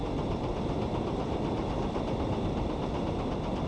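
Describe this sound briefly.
Solar race car driving on asphalt, heard from inside its cockpit: a steady loud rumble of tyre and road noise, body rattle and wind.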